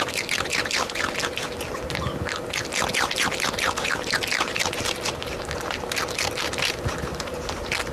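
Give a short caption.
Dog crunching a dog biscuit: rapid, irregular runs of sharp crunches with brief pauses between bites. A faint steady hum sits underneath.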